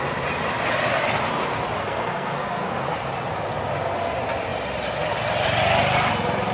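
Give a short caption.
Road traffic.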